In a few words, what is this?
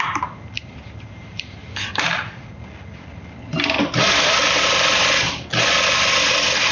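sewing machine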